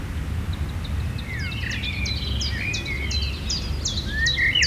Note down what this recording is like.
Beilngries, Pauliweg 1 - Garden ambience. There may be nothing exceptional about this recording. Anyway, recorded where I grew up thirty years ago, this is more or less the soundscape of my childhood. [Hi-MD-recorder Sony MZ-NH900, external microphone Beyerdynamic MCE 82]